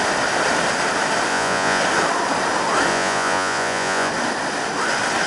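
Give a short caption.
Wind rushing over the microphone of a motorcycle at motorway speed.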